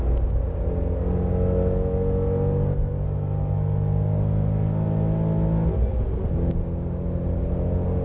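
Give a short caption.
2007 Corvette C6's 6.0-litre LS2 V8 pulling hard, heard from inside the cabin.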